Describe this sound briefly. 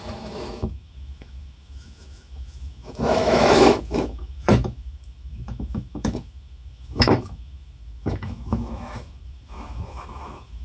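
Old cast-iron meat grinder being handled and worked by hand.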